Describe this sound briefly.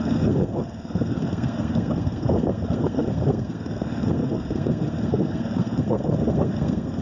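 Wind buffeting a phone's microphone, a rumble that swells and drops in uneven gusts, over a steady low hum.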